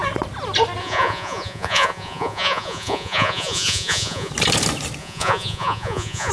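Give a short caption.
Backyard fowl calling.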